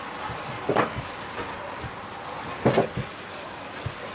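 Wooden rolling pin rolling out dough on a floured wooden table, giving a few knocks of wood on wood: a sharp one about a second in, a small cluster around three seconds and another near the end.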